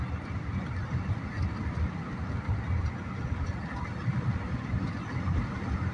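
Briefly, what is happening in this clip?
Steady drone of a car's engine and tyres on the road, heard from inside the moving car.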